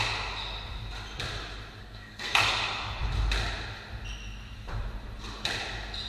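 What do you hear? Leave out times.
Squash rally.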